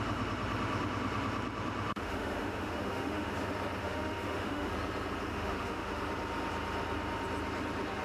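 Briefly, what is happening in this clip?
Boat engine running steadily with a low drone.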